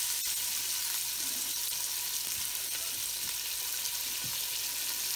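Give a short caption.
Chopped red onions sizzling in hot oil with whole spices in a nonstick stockpot: a steady frying hiss.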